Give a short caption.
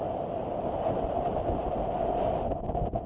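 Airflow of a paraglider flight buffeting the camera's microphone: a loud, steady rushing rumble.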